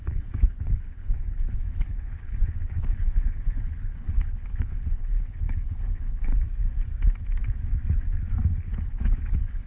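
Bicycle riding down a rough unpaved road: wind buffets the microphone in a steady low rumble, while the bike rattles and knocks irregularly over the bumps.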